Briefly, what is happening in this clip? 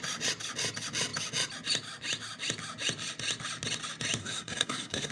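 Jeweler's saw cutting through a thin metal sheet in quick, rasping up-and-down strokes, piercing out the background of an engraved design.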